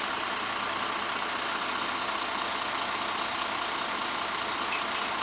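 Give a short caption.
Diesel engine of a Peterbilt 320 rear-loader garbage truck running steadily.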